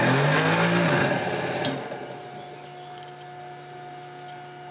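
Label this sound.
electric motor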